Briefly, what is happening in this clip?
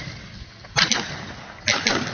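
Consumer fireworks going off close by.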